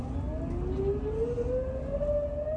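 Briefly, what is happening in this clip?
Scania L94UB bus pulling away, heard from inside the cabin: the low engine rumble under a whine that rises steadily in pitch as the bus gathers speed.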